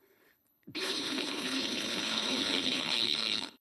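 A long, steady fart sound, starting about a second in, lasting about three seconds and cutting off sharply.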